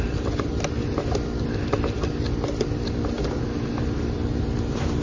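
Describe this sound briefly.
A steady low machine hum, with a few faint clicks and taps from handling a plastic hand-pump garden sprayer.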